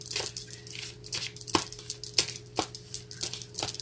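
A deck of tarot cards being shuffled by hand: a run of quick, irregular card snaps and flicks.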